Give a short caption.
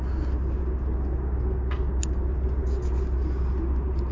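Steady low rumble with scattered light clicks and ticks as a baitcasting reel is cranked by hand.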